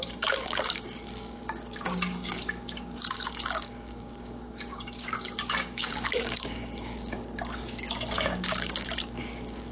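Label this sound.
broth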